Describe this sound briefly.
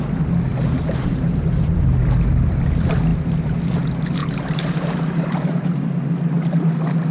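Wind on the microphone and small waves washing on a sandy shore, with the soft slosh of wading.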